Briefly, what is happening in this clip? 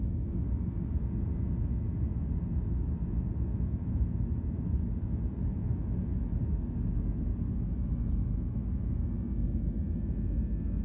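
Cabin sound of a Boeing 737-900ER's CFM56-7B jet engines at takeoff thrust, with the rumble of the wheels on the runway during the takeoff roll.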